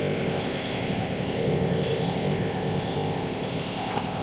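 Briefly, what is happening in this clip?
2010 Bobcat S250 skid steer's diesel engine running steadily under throttle as the machine drives, its pitch dipping and rising a few times with engine speed.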